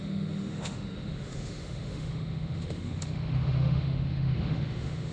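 Steady low engine hum, with a couple of faint clicks.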